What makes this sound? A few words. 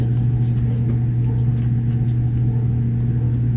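paper booklet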